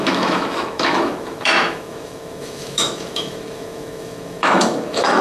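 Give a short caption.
Sharp clicks and knocks of hard plastic toy parts being handled and fitted together by hand.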